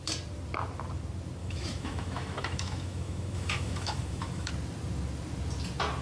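About half a dozen soft, irregular clicks of wind-instrument keys and pads being fingered, over a low steady room hum.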